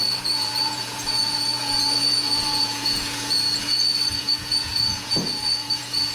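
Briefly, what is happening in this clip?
Battery-powered toy train running around its track, its small electric motor giving a steady whine.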